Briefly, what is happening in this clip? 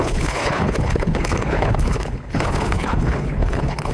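A car crashing and tumbling off the road, heard from inside the cabin.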